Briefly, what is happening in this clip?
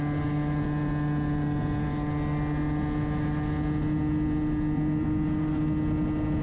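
Aprilia SR 50 scooter's two-stroke engine breathing through a LeoVince TT expansion-chamber exhaust.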